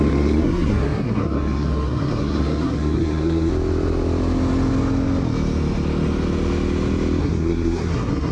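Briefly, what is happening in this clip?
2014 Husaberg FE501's single-cylinder four-stroke engine running under way, the revs rising and falling again and again as the rider accelerates and backs off.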